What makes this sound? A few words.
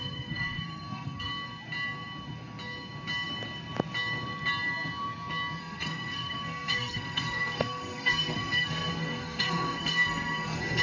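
steam locomotive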